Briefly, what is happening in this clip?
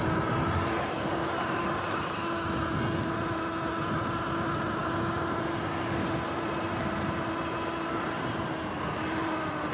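Sur-Ron electric dirt bike riding on grass and pavement: the electric motor's whine holds a steady pitch for long stretches and rises and falls as the speed changes, over a continuous rush of tyre and wind noise.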